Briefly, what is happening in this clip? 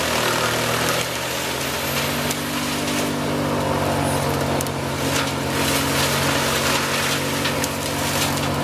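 Forwarder-mounted wood chipper on a Komatsu 890.3 chipping crane-fed logging slash: a loud, steady engine-and-drum din with crackling from the branches being shredded. The engine note dips and recovers several times as loads of branches go in.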